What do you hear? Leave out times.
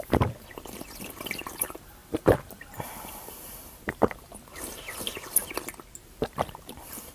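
Close-miked drinking from a glass vessel.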